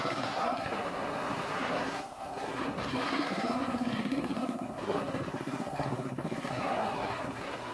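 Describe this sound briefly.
Several Royal Enfield Bullet single-cylinder motorcycles running together as they ride up close. Their engines blend into one steady sound of rapid firing pulses.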